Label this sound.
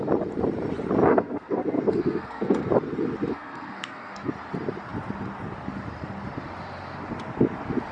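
wind noise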